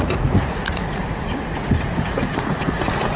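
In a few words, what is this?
horse hooves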